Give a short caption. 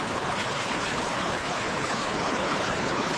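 Steady rush of a small river waterfall, water pouring over a ledge.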